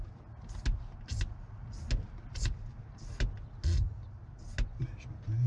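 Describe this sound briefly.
Irregular clicks and knocks inside a Piper Cherokee 180's cockpit with the engine not yet running, over a steady low hum.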